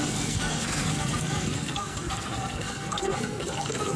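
Water pouring in a steady stream from a large plastic bottle into an aluminium cooking pot, splashing into the water already in the pot.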